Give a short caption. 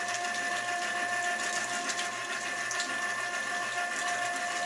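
Electric tomato-straining machine's motor running with a steady whine as boiled tomato pulp is forced through it and comes out as liquid sauce.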